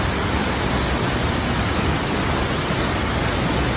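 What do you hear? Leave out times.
Cedar Falls, a waterfall, pouring into its pool: a steady, unbroken rush of falling water.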